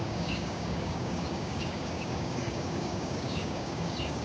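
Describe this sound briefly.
Outdoor ambience: scattered short bird chirps over a steady low background rumble.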